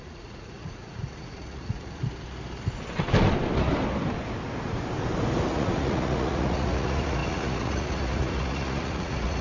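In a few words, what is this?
rumble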